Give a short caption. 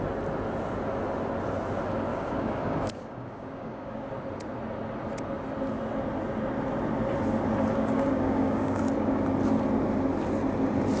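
Steady low drone of ship engines from a harbour tug and a bulk carrier, with a hum held at one pitch.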